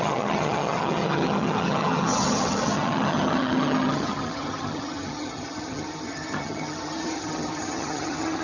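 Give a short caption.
A handheld rotary grinding tool works the buffed rubber of a truck tyre casing, a steady whirring whose pitch drifts, over shop machinery, with three short hissing bursts.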